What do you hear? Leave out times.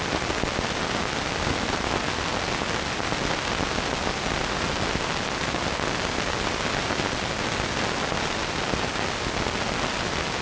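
Steady hiss with scattered faint clicks and crackles: the noise floor of an old film soundtrack with no programme sound on it.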